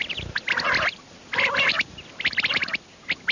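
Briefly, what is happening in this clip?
Quail calling.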